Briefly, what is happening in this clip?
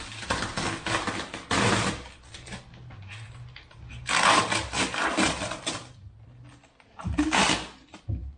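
Plastic wrap and foam protectors being pulled and torn off a bicycle frame: irregular bursts of crinkling and rustling, with a couple of dull knocks as the wrapped frame is handled.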